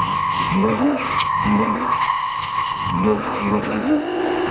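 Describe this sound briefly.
BMW drift car engines revving hard up and down over and over as they drift and do burnouts, with the tyres screeching in long held squeals.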